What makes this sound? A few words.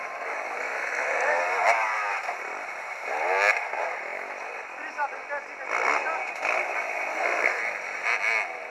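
dirt bike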